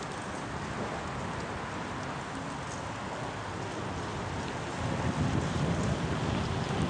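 Wind rushing over the microphone of a camera riding along on a moving bicycle, a steady noise that turns louder and more buffeting about five seconds in.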